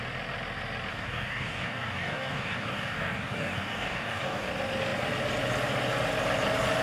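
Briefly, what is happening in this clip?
Cummins ISX 14.9-litre inline-six turbo diesel in a semi truck, idling steadily.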